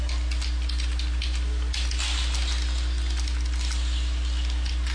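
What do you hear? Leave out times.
Typing on a computer keyboard: an irregular run of faint key clicks, over a steady low hum.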